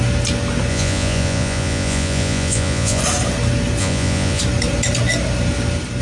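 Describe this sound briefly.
Metal spoon and fork clinking and scraping against a ceramic bowl and plate as food is scooped up and eaten.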